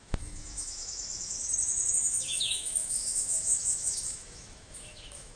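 A single low thump about half a second in, then a chorus of small birds chirping and trilling high and fast, with a few short downward-sliding calls.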